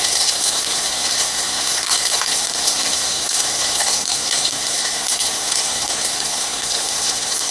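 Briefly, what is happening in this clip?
An egg and a roasted bell pepper ring frying in olive oil in a pan: a steady high sizzle with frequent, irregular sharp pops and crackles.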